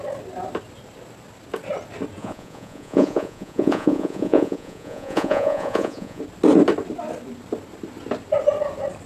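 Clicks and knocks of a fan motor's stator coil and metal housing being handled and fitted back together, in scattered bunches, with one sharp knock about two-thirds of the way through.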